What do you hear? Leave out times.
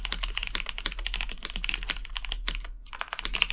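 Fast typing on a KBD67 Lite R1 mechanical keyboard with lubed, filmed Gateron Black Ink V2 linear switches and Cherry-profile keycaps.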